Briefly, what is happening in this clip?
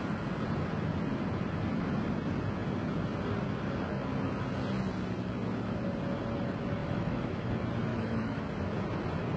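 Dense crowd of motor scooters riding past at close range: a steady, loud drone of many small engines and tyres blending together, with the pitch of single engines rising and falling now and then as they pass.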